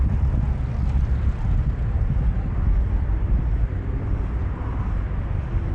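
Wind buffeting the microphone: a steady, low, fluttering rumble.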